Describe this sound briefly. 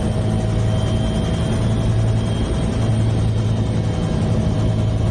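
Helicopter turbine and rotor noise heard from inside the cabin with the side door open: a loud, steady drone with a low hum under a thin, steady whine.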